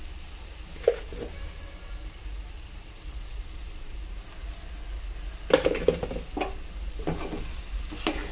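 Steel ladle stirring and scraping brinjal and potato pieces against an aluminium pot, in irregular clattering strokes through the second half, over the faint sizzle of the vegetables frying in oil. A single sharp click comes about half a second in, and a steady low hum runs underneath.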